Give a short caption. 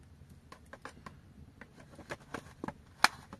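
Foil snack wrappers crinkling as they are handled and opened, with a small wood fire crackling.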